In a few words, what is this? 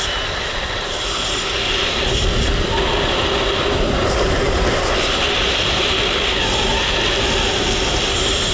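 wind noise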